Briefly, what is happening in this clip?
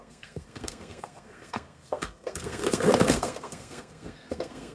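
A kitchen knife slitting the packing tape on a large cardboard box, with hands rubbing over the box: a few short bursts of scraping.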